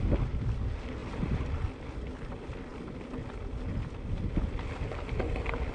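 Wind buffeting the microphone of a camera on a moving mountain bike: a low rumble that swells and eases in gusts.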